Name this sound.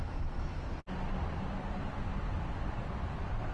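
outdoor ambience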